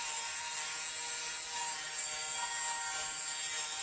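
Torras rechargeable electric lint remover running steadily, its small motor humming as it shaves the bobbles off a wool coat.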